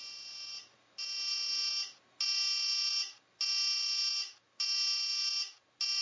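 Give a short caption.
Cell phone ringing with a ringtone made from a recording of a Dover elevator's loud buzzer, played through the phone's small speaker.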